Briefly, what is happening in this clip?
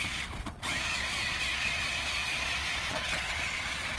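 Battery-powered Monster Jam Megalodon RC toy monster truck's electric motor and gears whining as it drives through snow.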